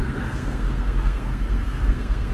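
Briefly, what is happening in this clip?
Street traffic.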